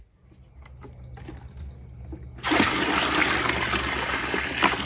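Water running hard into a white plastic container, starting abruptly about two and a half seconds in, over a faint low hum.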